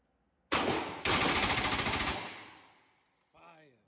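Thompson submachine gun (tommy gun, .45 ACP) firing full-auto in two bursts, a short one and then a longer one of rapid shots. Each burst echoes around the indoor range booth and fades away over about a second.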